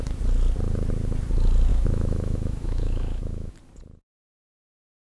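Cat purring, a low rumble that swells and dips about once a second with its breathing, stopping about four seconds in.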